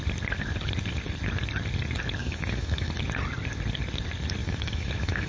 Sound effects > Objects / House appliances
A hydrophone recording of water running from a tap into a kitchen sink.
bathroom, hydrophone, sink, tap, underwater, water